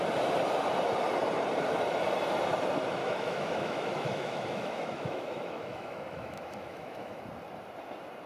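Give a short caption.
Rhaetian Railway passenger train pulling out behind a Ge 4/4 III electric locomotive, its coaches rolling past at close range.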